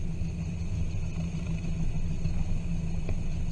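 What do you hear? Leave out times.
Piper PA-23 Apache's twin piston engines and propellers running at low taxi power, a steady low drone.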